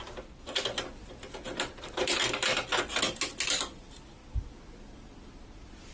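Hard plastic clicking and rattling as a black plastic cover is unclipped and pulled off the back of an HP LaserJet 2400-series laser printer, with a dense run of clicks about two and a half seconds in. A single low thump about four and a half seconds in.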